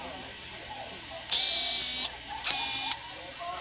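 Two high buzzing blasts, the first about three-quarters of a second long and the second about half a second, rising above the chatter of a crowd of people.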